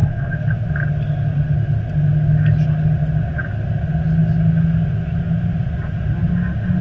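Steady low rumble inside an Airbus A320 cockpit as the airliner rolls along the runway after landing, with a faint steady high tone above it.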